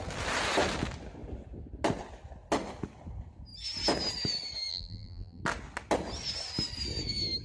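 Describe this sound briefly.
Aerial fireworks display: a rapid run of bangs and crackling from bursting shells.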